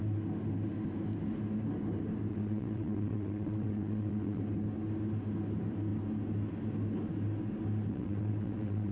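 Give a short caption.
Sendai Subway Tozai Line 2000 series linear-motor train running at speed between stations: a steady running drone with a low hum.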